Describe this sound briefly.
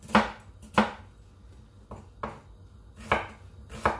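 Chef's knife chopping a red onion on a wooden cutting board.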